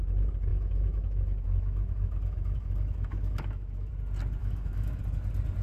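1969 Corvette's 350 small-block V8 idling steadily with a low, even rumble. Two brief clicks come about three and a half and four and a half seconds in.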